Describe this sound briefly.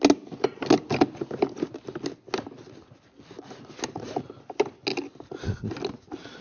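Irregular clicks, knocks and rattles of hand tools and metal and rubber engine parts being handled while coolant hoses are taken off an engine.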